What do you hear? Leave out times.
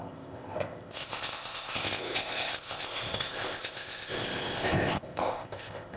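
Workshop power-tool work in long bursts, cutting and drilling, with knocks and handling noises in the short gaps between.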